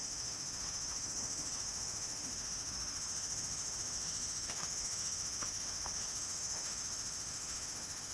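A steady, high-pitched chorus of insects, pulsing fast and evenly, with a few faint ticks about halfway through.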